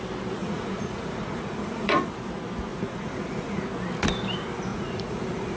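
Honeybees buzzing steadily over an open hive, with two sharp clicks about two seconds apart as a hive tool knocks against the wooden frames.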